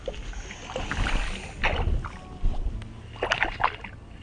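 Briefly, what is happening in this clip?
Water splashing and sloshing in irregular bursts as a hooked tiger trout thrashes at the surface while it is reeled in and landed.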